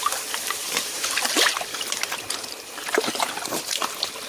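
Thick wet mud squelching and sloshing as it is worked, in irregular short slaps and clicks.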